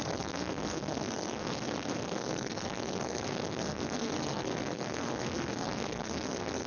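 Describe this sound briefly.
Airliner's jet engines at takeoff power, heard from a cabin seat by the wing: a steady, loud rushing noise with faint engine tones through it, through the takeoff run and lift-off into the climb.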